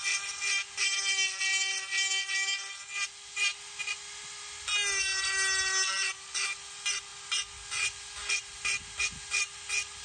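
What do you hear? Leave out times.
Flexible-shaft rotary carving tool whining steadily at high speed, its bit grinding into a dried gourd shell in short repeated passes.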